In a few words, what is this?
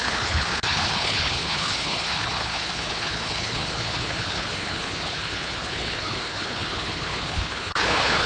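rain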